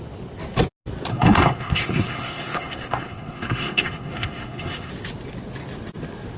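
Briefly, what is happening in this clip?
Paper and cardstock being handled and pressed onto a card base on a tabletop: scattered soft rustles and light taps.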